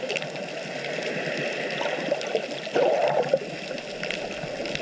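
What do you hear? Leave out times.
Water rushing and splashing, heard underwater through a waterproof camera while swimming.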